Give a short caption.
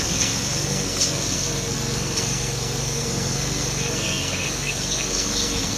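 Steady outdoor background noise: a low hum under a high hiss.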